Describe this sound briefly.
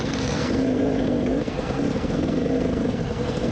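KTM 300 XC-W Six Days' single-cylinder two-stroke engine, heard from on the bike, its revs rising and falling constantly as it is ridden over rough trail, with a few brief knocks.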